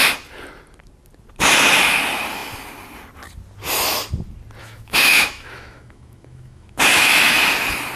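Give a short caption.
A man breathing hard and forcefully through heavy kettlebell clean-and-press reps with a 28 kg kettlebell.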